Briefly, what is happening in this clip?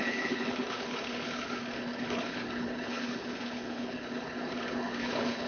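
Bandsaw running and cutting, a steady motor hum under the continuous noise of the blade working through the stock.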